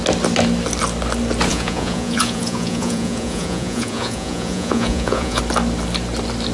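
A person quietly chewing a mouthful of baked chicken, with scattered soft wet mouth clicks and smacks. A faint steady low hum sits underneath.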